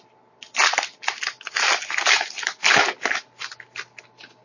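Foil wrapper of a hockey card pack being torn open and crinkled by hand: a run of short crackles and rustles, the loudest a sharp crackle about three seconds in.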